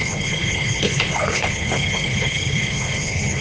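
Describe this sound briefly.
Insects trilling steadily in the background.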